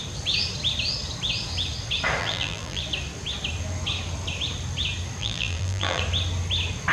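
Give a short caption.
Forest ambience.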